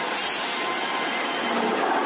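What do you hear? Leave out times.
Sawmill line running: a steady loud noise of saws and roller conveyors as planks are fed through, with a few sharp knocks.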